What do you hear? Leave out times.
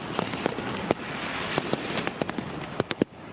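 Heavy rain, with drops landing close to the microphone as a dense run of irregular sharp taps over a steady rushing hiss.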